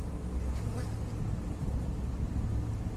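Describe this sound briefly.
Honey bees buzzing around an open hive box, a steady hum.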